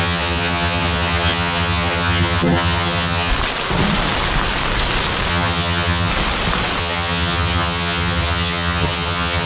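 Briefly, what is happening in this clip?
Steady rain falling, an even hiss throughout.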